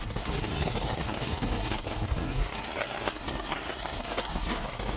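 Heavy rain falling steadily, a dense patter of drops hitting an open umbrella close overhead and the wet pavement around it.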